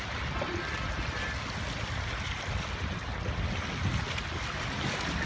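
Wind buffeting the microphone over the wash of water, a steady low rumble.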